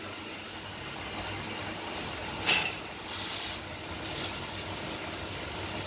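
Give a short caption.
CNC lathe running, turning a steel hydraulic-jack sleeve under coolant spray.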